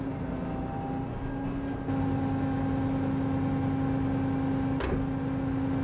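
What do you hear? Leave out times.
Claas Lexion combine harvester running steadily at close range, a constant drone with a held tone over it.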